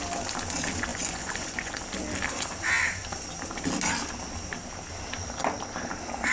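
Thick red-lentil dal boiling in a pan, bubbling and popping, while a steel ladle stirs it with small scrapes and clinks against the pan.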